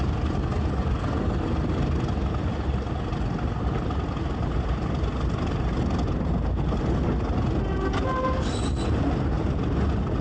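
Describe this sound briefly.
Class 31 diesel locomotive's English Electric 12-cylinder engine working steadily as it pulls away, with wheel and rail noise as it gathers speed.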